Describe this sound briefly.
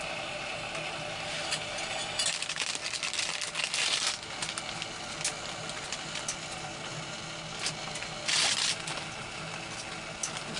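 Metal clinks and scrapes of a long-handled spoon and lid against a metal camp mug of hot water on a stovetop, with liquid sounds as tea is made in the mug.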